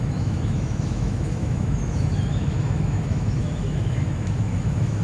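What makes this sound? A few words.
ambience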